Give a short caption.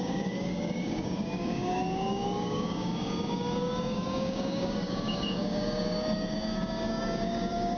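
Helicopter turbine engine starting up.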